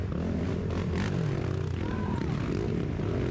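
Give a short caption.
Racing ATV engines revving hard, the pitch rising and falling with throttle and gear changes, as quads ride along a muddy trail. Two separate loud passes.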